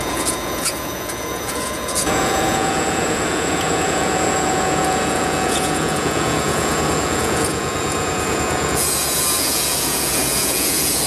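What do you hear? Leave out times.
Two diesel locomotives and their passenger train rolling slowly past, the engines running steadily. The passenger coaches follow, with wheel noise on the rails and a held squeal from the wheels in the first part.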